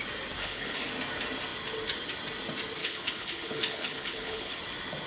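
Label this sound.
kitten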